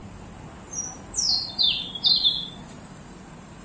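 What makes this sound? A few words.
bird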